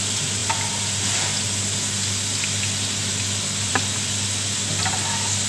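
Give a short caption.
Tortang talong (eggplant omelette) sizzling as it fries in oil in a frying pan, a steady hiss with a few sharp clicks and scrapes of a utensil against the pan as the patties are turned and lifted out. A steady low hum runs underneath.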